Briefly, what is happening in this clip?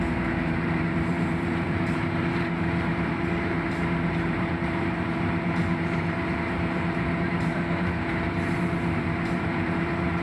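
Hino AK8 bus's diesel engine running steadily at cruising speed, heard loud from inside the driver's cab, with a constant drone and tyre and road noise underneath.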